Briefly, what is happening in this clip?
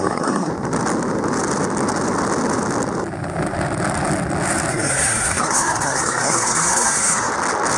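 Typhoon-force wind buffeting the microphone over the steady noise of heavy surf breaking along a rocky shore.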